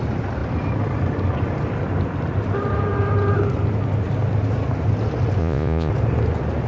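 Steady low rumble of city street traffic, with a brief pitched tone about two and a half seconds in.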